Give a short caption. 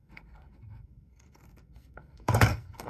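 Patterned paper tape (washi tape) being pulled off its roll and torn, with paper rustling as the strip is pressed down along a page join.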